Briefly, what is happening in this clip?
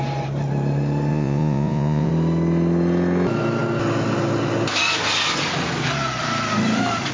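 Classic Mini's engine running on the road, rising in pitch as it pulls away and later holding a steady cruising note.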